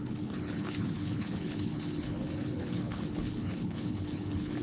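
Steady sizzling of sambal bawang frying in oil in a pan with fried-rice ingredients, over a steady low hum.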